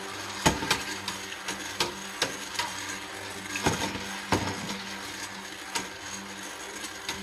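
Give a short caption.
Stick blender motor humming steadily in a pot of cold process soap batter, emulsifying the oils and lye, with sharp clicks as the blender head knocks the pot.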